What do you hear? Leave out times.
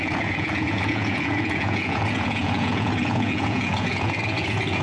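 A vehicle engine idling at a steady pitch with no revving, a loud even rumble.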